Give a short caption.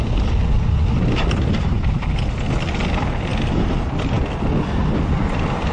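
Wind buffeting the action camera's microphone as a Pivot Phoenix 29 downhill mountain bike runs fast down a dirt trail, mixed with the steady rush of its tyres on the dirt. A continuous, loud, low rumble.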